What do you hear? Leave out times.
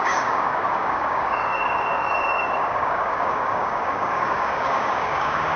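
Steady hum of street traffic.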